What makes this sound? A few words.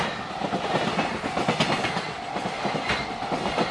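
freight train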